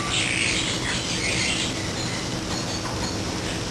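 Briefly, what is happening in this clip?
Short bursts of high-pitched chirping calls.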